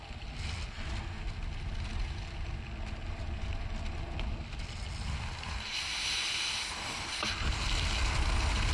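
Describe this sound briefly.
Wind rushing and buffeting over a camera microphone during a parachute descent under an open canopy. It rises and falls in strength.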